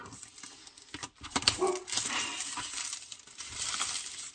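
Clear plastic wrap crinkling and rustling, with a few knocks of the cardboard box, as a boxed diamond painting kit is unwrapped. A short whine is heard about two seconds in.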